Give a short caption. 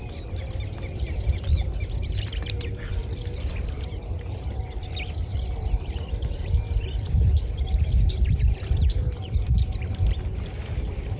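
Outdoor ambience: wind buffeting the microphone in uneven low gusts, over a faint steady high hiss, with a few soft clicks and knocks.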